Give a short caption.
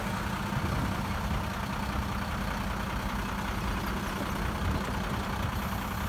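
Heavy diesel engine of earthmoving machinery running steadily at a low, even pitch.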